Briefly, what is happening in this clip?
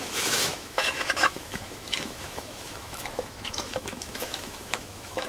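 Scattered light clicks and clatter of tableware with brief rustling, as food is handled and eaten, over a faint steady hiss.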